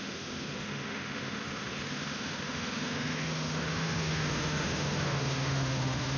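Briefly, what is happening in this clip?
Modified pulling tractor's engine running at full throttle under load as it hauls the brake sled down the track. The sound is loud and steady.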